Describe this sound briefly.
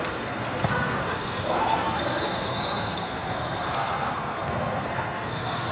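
Indoor volleyball game sounds in a large hall: a hubbub of players' and spectators' voices, shoes squeaking on the court, and the ball being struck and bouncing a few times.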